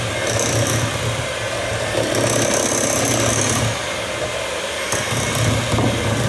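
Electric hand mixer running steadily, its beaters churning a thick mix of shortening, sugars and egg in a glass bowl.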